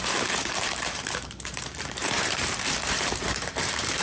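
Clear plastic wrap crinkling as it is unwrapped from a bundle of small bags of diamond painting drills, in irregular crackles with one sharper, louder crackle about two seconds in.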